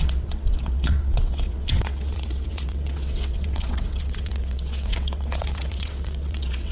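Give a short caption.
White slime studded with small blue beads being poked, stretched and squeezed by hand, giving a run of small crackling clicks and pops.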